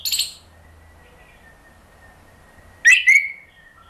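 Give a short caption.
Orange-headed thrush singing: loud bursts of rich whistles and quick sliding notes, about six phrases separated by short pauses, with softer chattering in between.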